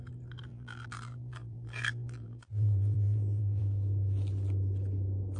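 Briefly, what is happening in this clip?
Thin aluminium drink can being cut and worked by hand: bursts of scraping and crinkling metal.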